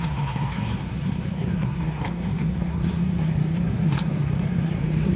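Outdoor forest ambience: short, high, wavering calls come and go over a steady low hum, with a few sharp clicks, the loudest about four seconds in.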